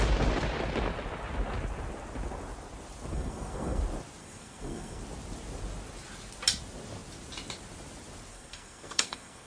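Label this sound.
thunderstorm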